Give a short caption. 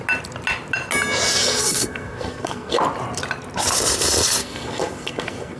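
Tableware at a meal.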